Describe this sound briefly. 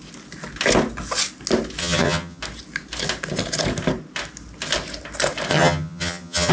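Hands squishing and kneading soft slime in a plastic tub.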